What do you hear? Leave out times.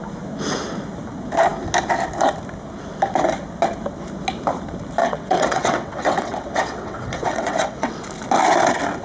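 Puppy mouthing and dragging a crumpled piece of cardboard over paving stones.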